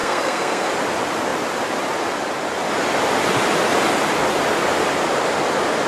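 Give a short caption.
A steady wash of surf and wind on an open beach.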